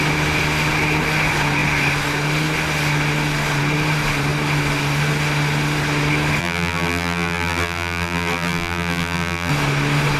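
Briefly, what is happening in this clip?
Jet ski engine running at a steady cruising speed, one even drone, with wind and water rushing past.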